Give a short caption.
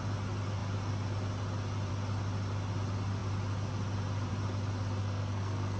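Cirrus SR22's six-cylinder piston engine and propeller running at low power on the ground as a quieter low hum.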